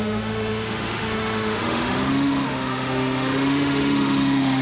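Lamborghini Aventador LP700-4's 6.5-litre V12 running through a straight-piped Capristo exhaust as the car rolls slowly past, with a steady engine note whose pitch rises a little about two seconds in and then holds.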